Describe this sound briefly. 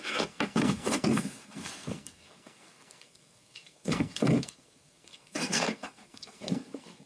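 A Boston terrier playing among cardboard boxes: irregular bursts of cardboard scraping and rustling with sharp thuds, broken by short quiet pauses.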